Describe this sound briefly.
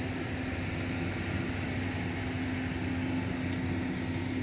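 Tractor and combine harvester engines running steadily as the machines work the harvested corn, a loud continuous drone with a constant hum.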